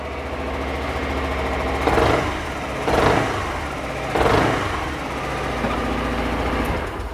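Suzuki Burgman 400's single-cylinder four-stroke engine idling at the exhaust, with the throttle blipped three times in quick succession, each rev rising and falling back to idle. A short click comes near the end.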